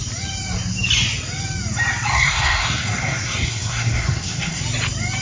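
Bird calls: a run of short notes that each rise and fall in pitch, repeated at a quick, uneven pace, with a louder, harsher call about one and a half seconds in.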